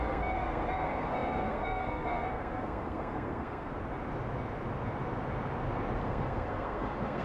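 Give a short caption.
Electric commuter train passing close by a level crossing.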